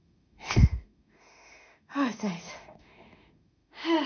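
A woman sneezes once, loudly, a little under a second in, then makes a brief voiced sound about two seconds in. She is getting over a cold.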